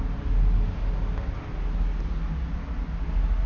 Inside the mine, we climbed into an hard to reach tunnel and we found this strange old tank, where water streams with curious motor sounds.